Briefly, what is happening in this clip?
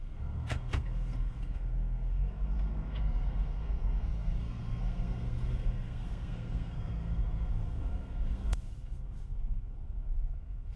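A car's engine and road rumble heard from inside the cabin while driving slowly.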